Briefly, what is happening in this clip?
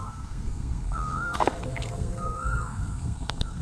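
An animal calling over and over in the background.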